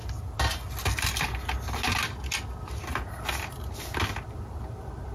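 A run of quick, light clicks and taps of a paintbrush working against a watercolour palette while picking up paint, stopping about four seconds in.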